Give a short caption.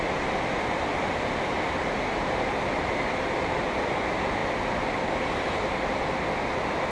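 Steady, loud rush of a rocky mountain stream in white-water flow.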